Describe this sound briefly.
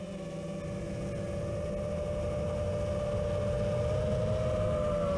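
Brushless motors and propellers of an Emax Hawk Sport 5-inch FPV quadcopter whining steadily in flight, heard from the camera on the drone itself, with low wind rumble.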